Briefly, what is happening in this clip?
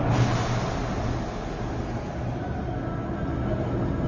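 New York City subway train at a station platform: a steady hum.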